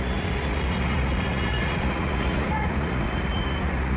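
Steady city road-traffic rumble, with faint short horn toots now and then.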